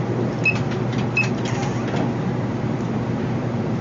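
Two short high beeps, about 0.7 s apart, from the sip-and-puff switch interface's feedback as it steps through iPod functions, over a low steady room hum.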